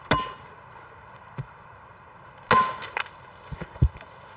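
A Diet Coke bottle rigged with Mentos slammed down onto the ground twice, about two and a half seconds apart, each a sharp smack with a short ring, then a few lighter knocks. The rocket fails to launch.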